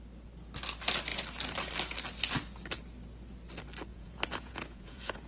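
A thin plastic penny sleeve crinkling and rustling as a trading card is slid into it, in short scattered crackles and light clicks.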